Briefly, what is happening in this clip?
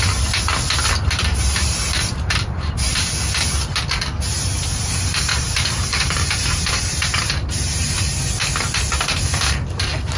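Aerosol spray paint can hissing in repeated bursts, stopping briefly between passes. Many light clicks and ticks run through the hiss.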